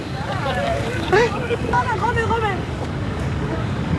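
Unclear voices talking over a steady low rumble of city street traffic.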